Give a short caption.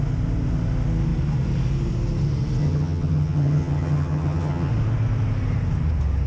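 Side-by-side (SSV) off-road racer's engine running at low speed, picked up by a camera mounted on the vehicle: a steady, loud drone with a slightly wavering pitch.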